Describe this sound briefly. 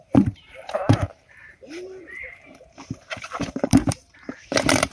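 Live eels shaken out of a tube trap into a plastic bucket: irregular bursts of sharp knocks and wet slaps as they drop in and thrash against the plastic.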